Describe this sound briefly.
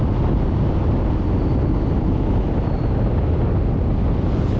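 Wind rushing over the microphone of a motorcycle cruising steadily at about 60 km/h, with the engine's drone underneath. A few brief hisses come and go.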